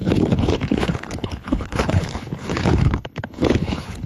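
Continuous crackling and rustling close to the microphone, dense with small clicks: packaging being handled and opened.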